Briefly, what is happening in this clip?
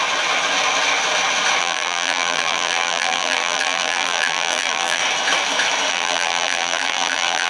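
Milling machine running with its table moving on power feed: a steady mechanical whir with a regular ticking.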